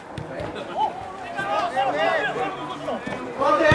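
Voices shouting and calling out in the open air of a football pitch, several short calls rising and falling in pitch, with a single sharp thump near the end.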